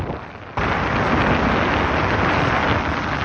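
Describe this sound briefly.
Loud, steady rush of wind buffeting the microphone, with water noise, on a small boat underway across open water.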